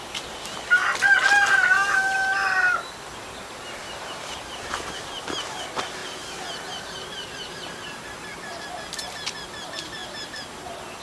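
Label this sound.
rooster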